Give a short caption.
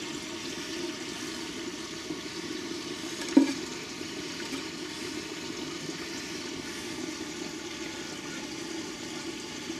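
Steady rushing water in a garden koi pond.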